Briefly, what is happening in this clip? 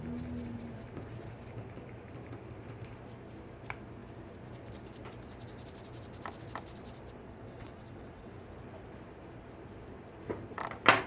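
Soft, faint scratching of a small sanding stick rubbed back and forth over the facet of a 3D-printed resin diamond, with a few small clicks.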